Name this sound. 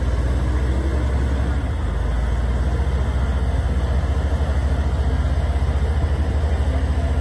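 bulldozer engine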